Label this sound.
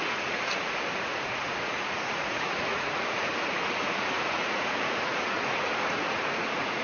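sea waves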